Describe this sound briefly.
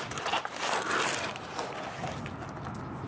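Two sharp knocks.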